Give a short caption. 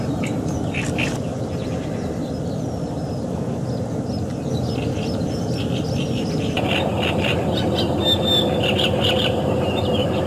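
Birds calling.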